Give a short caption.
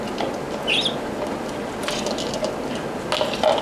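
Plastic bowl being pushed and tipped across a tile floor by an African red-bellied parrot.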